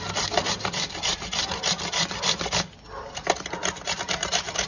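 Sweet pumpkin being grated on the coarse side of a stainless-steel box grater: quick repeated rasping strokes, several a second, softer after about three seconds.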